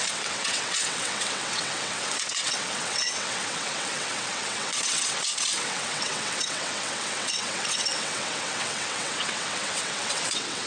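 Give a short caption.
Thin metal plates clicking and clinking against each other as they are slid out of a canvas pouch and handled, with cloth rustling, in scattered short bursts over a steady background hiss.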